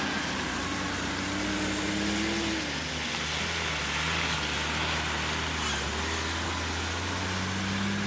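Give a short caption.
Heavy diesel trucks running slowly over a potholed, water-filled road, engines at low revs with tyre noise on the wet surface.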